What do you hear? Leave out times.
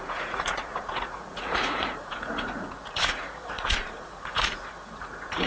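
Bible pages being turned while a passage is looked up: a string of faint, irregular rustles and soft crinkles.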